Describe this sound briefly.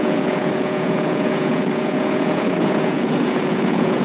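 Vehicle cabin noise while driving at highway speed.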